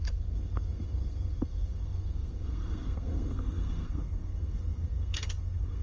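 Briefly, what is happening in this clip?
Steady low rumble, with a few sharp clicks and rattles from handling the spinning rod and reel.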